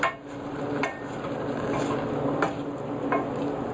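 Wooden spoon stirring diced green bell pepper, onion and raisins in a stainless steel saucepan, knocking against the pan about four times, over a steady sizzle of the vegetables cooking in oil.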